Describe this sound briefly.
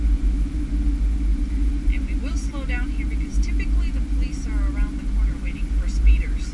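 Steady low road and engine rumble inside a car's cabin as it drives along a street.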